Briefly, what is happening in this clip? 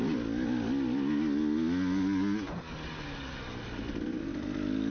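KTM 300 XC two-stroke dirt bike engine being ridden hard off-road.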